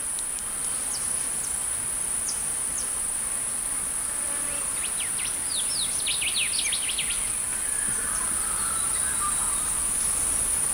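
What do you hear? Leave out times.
Insects droning steadily at a high pitch, with a few short bird chirps now and then.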